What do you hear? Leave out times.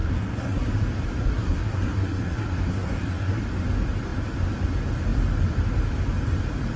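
Steady low rumble of a car driving uphill, heard from inside the car.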